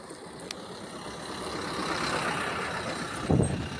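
A bus's engine running as the bus pulls in, growing louder over the first few seconds, with a heavier low rumble near the end.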